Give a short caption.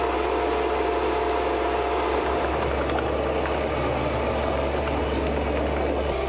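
A tracked carrier's engine running steadily.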